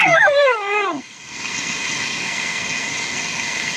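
Young Samoyed whining in a high, wavering call whose pitch bends up and down, ending abruptly about a second in. A steady hiss follows.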